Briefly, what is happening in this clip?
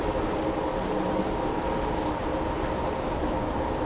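Steady engine drone of a river cruise ship under way, heard from inside a cabin: a low rumble with a few steady hum tones over it.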